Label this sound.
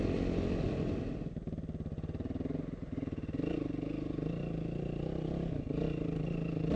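vehicle engine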